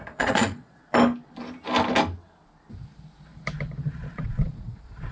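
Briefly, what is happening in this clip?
Metal parts of a brushcutter's blade mount (steel cutting blade, washers, retaining cup) and a spanner clinking and knocking on a wooden workbench as the blade is fitted to the gearhead, in irregular clusters.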